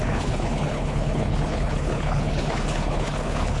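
A small boat's engine running steadily as it motors along a river, with water rushing past the hull.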